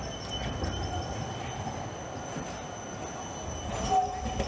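Articulated low-floor electric tram rolling slowly through a curve, its wheels squealing on the rails in a thin, steady high whistle over a low rumble. A few sharp clicks about four seconds in as the wheels cross the track work.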